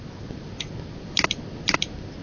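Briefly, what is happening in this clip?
Computer mouse button clicking, seven sharp single clicks at uneven intervals while paging through a document.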